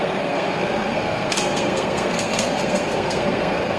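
Steady hiss of a pan of hot frying oil with metal rosette molds heating in it, with a few light clicks and pops around the middle and one more near the end.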